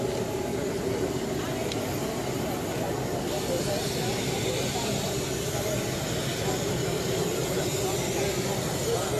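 Indistinct, overlapping chatter of a group of people greeting one another, over a steady background rumble and hiss.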